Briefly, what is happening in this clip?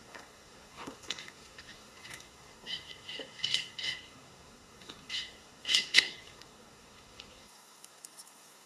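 Scattered small clicks, taps and light clinks as a Seymour Duncan SH-13 Dimebucker humbucker pickup is handled and taken apart by hand: its plastic cover, metal parts and pole screws knocking together.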